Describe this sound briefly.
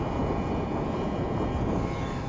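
Nitro RC helicopter (T-Rex 700N DFC with a YS 91SRX glow engine) running in flight, its engine whine rising and falling in pitch as it manoeuvres low and comes down to land.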